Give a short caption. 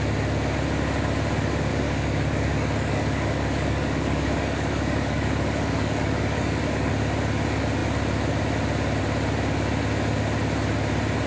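Van's RV-7A light aircraft's piston engine and propeller droning steadily in flight, an even hum of several pitches with a hiss over it.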